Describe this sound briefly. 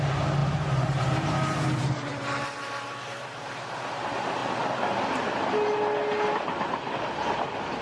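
EMD WDP-4D diesel-electric locomotive approaching at speed, its two-stroke V16 engine giving a steady low drone that grows steadily louder.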